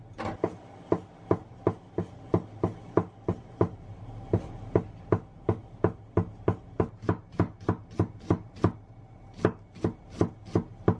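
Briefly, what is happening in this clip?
Kitchen knife chopping on a wooden cutting board.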